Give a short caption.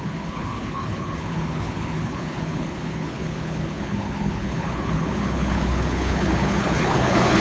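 Passenger train cars rolling past a station platform.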